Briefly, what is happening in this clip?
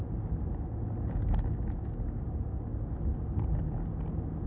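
Road noise inside a moving car: a steady low rumble of tyres and engine, with a few brief thumps.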